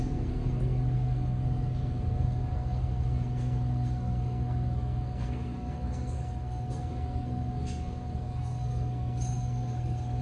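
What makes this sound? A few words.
machine hum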